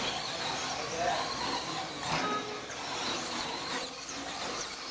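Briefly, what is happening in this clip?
Several Traxxas Slash 2WD electric short-course RC trucks racing on a dirt track. Their motors and gears give a high-pitched whine that rises and falls with throttle, and a few knocks are heard.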